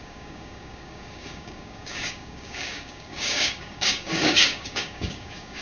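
A string of short rustling and scraping noises starting about one and a half seconds in, loudest around the middle, then fading: something being handled off-picture.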